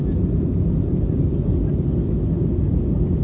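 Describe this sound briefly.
Steady low rumble of an airliner cabin in flight, the jet engines and rushing airflow heard from a window seat, as the aircraft descends toward landing.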